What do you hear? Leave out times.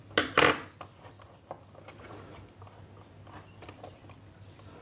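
Scattered small clicks and rustles of wires and a plastic bulb holder being handled, with a screwdriver working the holder's screw terminals.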